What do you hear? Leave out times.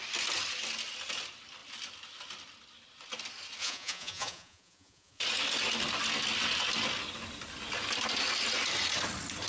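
Hot Wheels die-cast toy cars rattling down the plastic ramps and spiral track of a toy parking garage. There are several runs of dense clatter.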